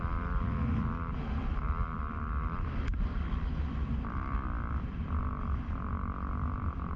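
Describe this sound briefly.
Motocross dirt bike engine revving hard and backing off again and again as it is raced, its pitch rising and falling with each burst of throttle.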